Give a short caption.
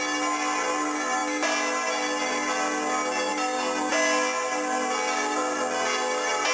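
The five bronze bells of Saint-Pierre Cathedral's south tower swinging in full peal, heard from inside the belfry: overlapping strokes keep up a dense, continuous wash of ringing tones.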